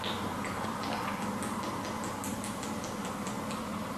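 Drinking water from a 750 ml plastic bottle: the thin plastic gives a scatter of light clicks and crackles as it flexes, with one sharper click near the end.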